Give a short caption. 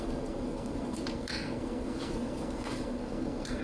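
Close-miked eating of spicy noodles: wet chewing with irregular mouth clicks and smacks, over a steady low hum.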